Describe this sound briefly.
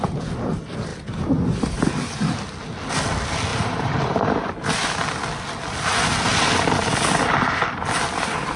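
Soap-soaked waffle car-wash sponges squeezed and kneaded by hand in a tub of thick suds: uneven wet squishing of foam and water, with stretches of hissing foam.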